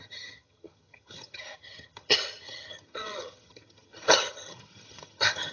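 A girl's sharp gasping breaths, a short whimper and a low groan, acted as the pain of heroin withdrawal.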